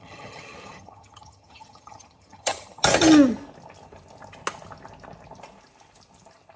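A woman tasting food off a spoon: a soft breathy sound at the start, a small click, then about three seconds in a short, loud 'mmm' of delight that falls in pitch, followed by another faint click.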